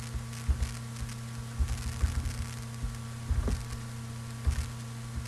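Steady electrical hum from a poor microphone, with irregular low crackles and thumps. The crackle, like analogue radio static, comes from the microphone's noise suppression being switched off.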